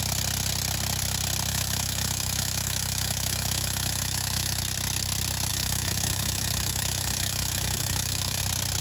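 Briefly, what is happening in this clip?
The nine-cylinder Gnome Monosoupape rotary engine of a Fokker E.III Eindecker reproduction is running on the ground, its propeller turning.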